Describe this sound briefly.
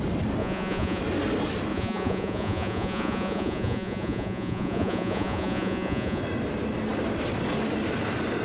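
Cars of a CSX intermodal freight train rolling past steadily, a continuous loud rumble of wheels on rail.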